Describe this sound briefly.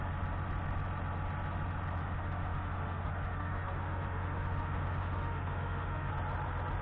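The 6.0-litre six-cylinder diesel engine of a 1997 Massey Ferguson 6160 Dynashift tractor idling steadily.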